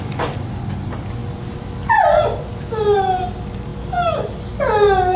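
Small dog whining: about four high whines starting about two seconds in, each falling in pitch, the last one drawn out longer.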